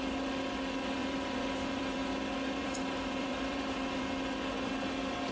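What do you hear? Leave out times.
Steady mechanical hum: a strong low drone with several fainter higher tones over a constant hiss, without rhythm or change.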